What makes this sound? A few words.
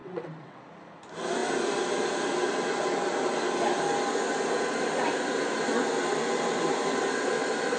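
hair dryer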